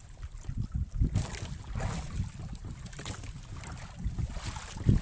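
Wind buffeting the microphone in a low rumble over sea water sloshing against a small bamboo-outrigger boat, with a few short splashes and knocks as a wet gill net is pulled in over the side, the strongest thump about four and a half seconds in.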